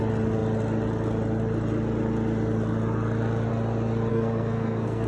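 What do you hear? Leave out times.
Lawn mower engine running steadily at constant speed while mowing, with slight dips in its tone now and then.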